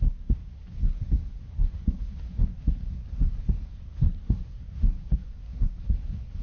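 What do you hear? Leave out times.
Ford Mustang GT's 5.0 V8 idling.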